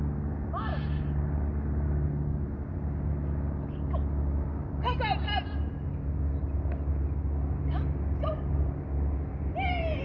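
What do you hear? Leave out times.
A handler's short shouted calls to a dog running an agility course, scattered through the run over a steady low rumble.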